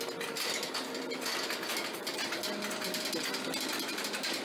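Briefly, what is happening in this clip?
Wire shopping cart rattling as it is pushed along.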